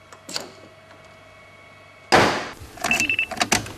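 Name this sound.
car chime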